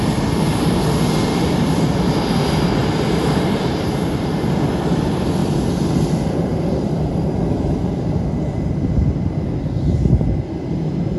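Twin GE F414 turbofans of a two-seat Navy Super Hornet-family jet running at taxi power as it taxis past: a steady, loud rush with a thin high whine. About six and a half seconds in, the hiss in the rush thins as the jet turns away.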